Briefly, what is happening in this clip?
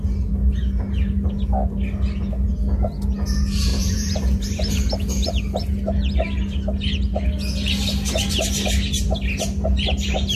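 Brooding hen clucking in a fast, low, continuous series while her newly hatched chicks peep in short high chirps, over a steady low hum.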